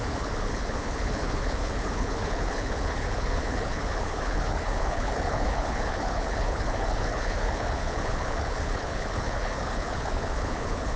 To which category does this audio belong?
Soundscapes > Nature